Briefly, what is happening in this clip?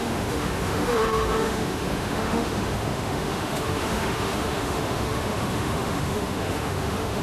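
Honey bees buzzing at a hive entrance: a steady hum of many wings.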